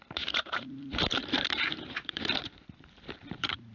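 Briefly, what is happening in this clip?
A wolf attacking a Jämthund (Swedish elkhound) at close quarters: low growling and snarling in several bouts, over heavy scraping, rustling and knocking of fur and bodies against the harness-mounted camera.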